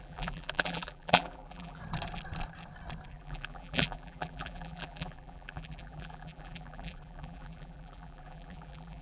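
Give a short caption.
Mountain bike ridden fast along a dirt singletrack, heard through a camera mounted on the handlebar: steady rumble of tyres and drivetrain, broken by frequent sharp rattles and clacks as the bike jolts over bumps.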